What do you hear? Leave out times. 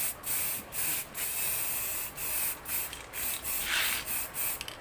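High-temperature black spray paint hissing out in many short bursts, one after another with brief gaps.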